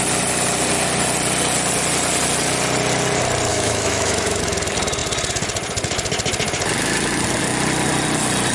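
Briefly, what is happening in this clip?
Frontier OS23 portable band sawmill's small gasoline engine running steadily with its new band blade turning.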